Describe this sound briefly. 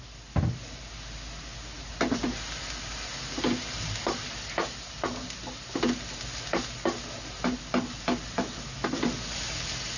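Chopped banana blossom being stir-fried in a metal wok.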